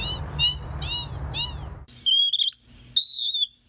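Western wood-pewee calls: a quick series of short high chirps, then about two seconds in, clear high whistled notes, one slurring downward.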